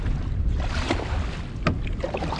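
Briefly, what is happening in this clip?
Wind rumbling on the microphone and water lapping and splashing against a kayak on open, choppy water.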